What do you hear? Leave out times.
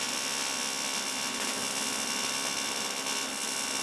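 TIG welding arc buzzing and hissing steadily as a steel bracket is brazed with bronze filler rod.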